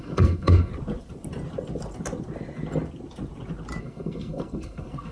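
Whole pickling cucumbers being pushed down into a glass canning jar: sharp knocks at the start and twice about half a second in, then faint scattered tapping and rubbing against the glass.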